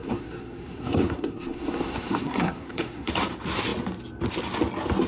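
Objects being handled and set down on a tiled counter: scattered clicks and knocks, the sharpest about half a second in, with a brief rustle around two and a half to three and a half seconds in.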